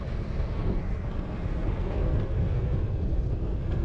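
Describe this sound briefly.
Wind buffeting a bicycle-mounted GoPro Hero 10's microphone while riding: a steady, loud low rumble.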